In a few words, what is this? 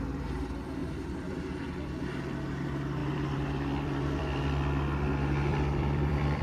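engine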